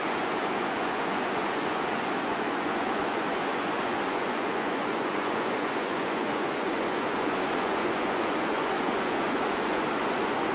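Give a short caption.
Creek rapids: water rushing and churning over boulders in a steady, unbroken wash of white-water noise.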